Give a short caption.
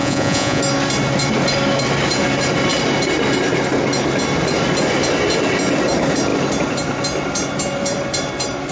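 Metra bilevel commuter coaches rolling past on the rails.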